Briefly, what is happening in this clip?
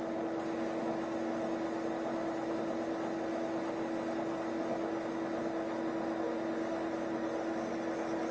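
Bridgeport milling machine spindle running steadily while a drill cuts a hole into a steam locomotive crosshead. It makes a steady hum with a constant mid-pitched tone.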